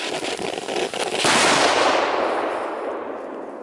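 Funke Big Assorted Flowers ground firework burning, a dense hiss with scattered crackles. About one and a half seconds in it breaks into a sudden loud burst that fades away over the next two seconds.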